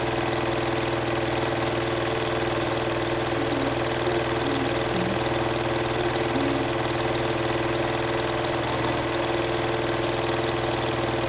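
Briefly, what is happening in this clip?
Janome sewing machine running steadily at an even speed, stitching a long seam down a folded fabric strap.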